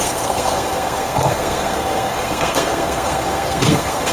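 A few light clicks and knocks as the LCD glass panel is set down onto the plastic frame of the backlight assembly, the loudest a sharp knock near the end, over a steady low room hum.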